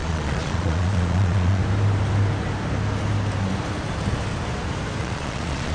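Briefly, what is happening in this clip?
Indistinct background voices over a steady low rumble of ambient noise.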